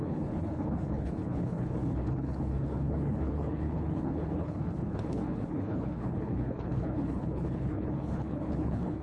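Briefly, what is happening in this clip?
Car engine and road noise heard from inside the cabin while driving.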